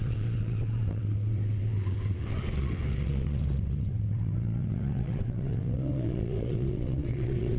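Car engine running hard under throttle, heard from inside the cabin as the car is driven around a drift course; its steady note dips briefly about two and a half seconds in, then picks up again.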